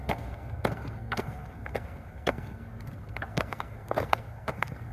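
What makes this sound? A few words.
footsteps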